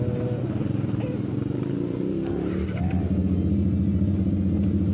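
Yamaha R15 V3's 155 cc single-cylinder engine breathing through an aftermarket R9 racing exhaust, running at low revs with a fast, even pulse. It gets louder about three seconds in as the bike pulls away.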